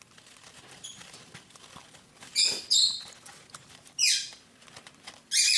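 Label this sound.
baby bird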